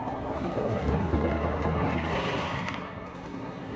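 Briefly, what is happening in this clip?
Scania 4-series V8 diesel truck engine running under way, heard from inside the cab, its revs climbing and dropping several times.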